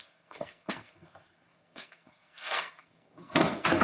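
A few light clicks and knocks as a wooden drilling jig and its clamps are handled on a hardwood workbench top, with a soft rustle partway through and a quicker run of louder knocks near the end.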